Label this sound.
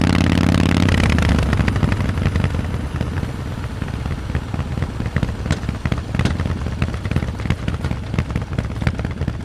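motorcycle exhaust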